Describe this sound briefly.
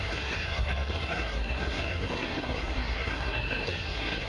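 Long freight train of double-stack intermodal cars and autoracks rolling past at a level crossing: a steady low rumble with wheel clatter over the rail joints. Several thin, steady high tones sit over it throughout.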